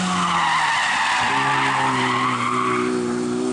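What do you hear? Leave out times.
Volkswagen Golf Mk2 hill-climb race car taking a corner.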